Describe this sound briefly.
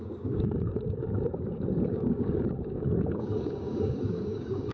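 Scuba diver's breathing through a regulator, heard underwater.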